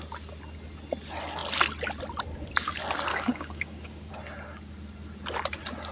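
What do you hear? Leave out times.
Shallow water splashing and sloshing as a hooked common carp is brought in toward a landing net.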